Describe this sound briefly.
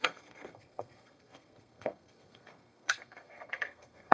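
Irwin Quick-Grip one-handed bar clamps being set and squeezed tight: trigger clicks and ratcheting.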